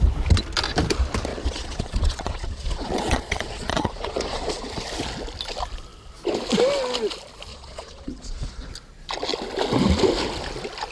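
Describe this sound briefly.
A muskellunge striking on a figure-eight beside the boat and thrashing at the surface, with water splashing, a few sharp knocks and a man's excited shouts of "ooh".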